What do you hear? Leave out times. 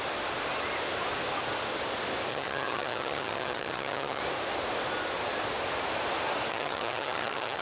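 Heavy ocean surf breaking: a steady rush of whitewater noise with no single crash standing out.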